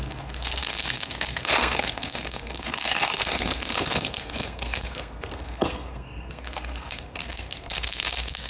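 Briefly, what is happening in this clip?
Foil wrappers of 2022 Topps Chrome baseball card packs being torn open and crinkled by hand. The crackling comes in several bursts with short pauses between.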